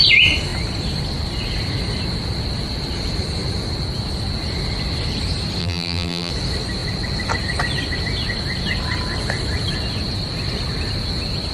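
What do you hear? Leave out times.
Rural outdoor ambience.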